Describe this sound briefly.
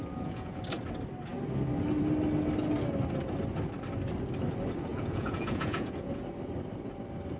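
Cat D5K LGP bulldozer's diesel engine running steadily under load, heard from inside the cab, with scattered knocks and clanks from the tracks and blade.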